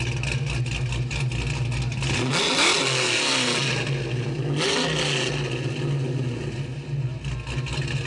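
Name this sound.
car engine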